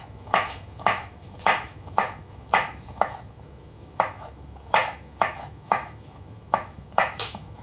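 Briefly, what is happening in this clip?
Kitchen knife chopping garlic on a wooden cutting board.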